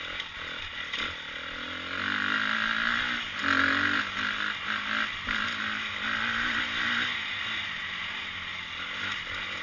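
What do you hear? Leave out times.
Dirt bike engine, heard through a helmet camera, revving up and down as the throttle is opened and closed on a rough trail.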